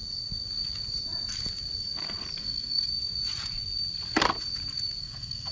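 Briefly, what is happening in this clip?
A steady high-pitched insect drone holds one note throughout.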